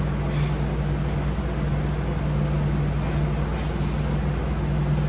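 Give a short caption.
Steady mechanical hum with a low drone, typical of a window air conditioner running.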